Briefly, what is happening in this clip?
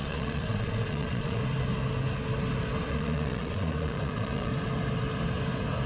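Combine harvester running steadily as it moves at low speed: a deep diesel engine drone with a thin, steady whine from the machinery over it.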